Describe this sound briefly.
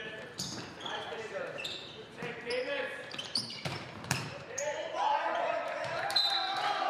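Volleyball rally in an echoing gym.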